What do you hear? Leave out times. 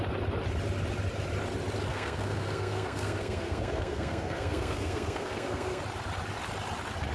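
Tractor's diesel engine running steadily as the tractor drives along.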